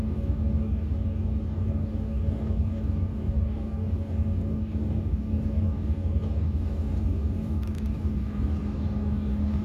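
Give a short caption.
Jet airliner cabin noise in flight: a loud, steady rumble of the engines and rushing air, with a constant low hum running through it.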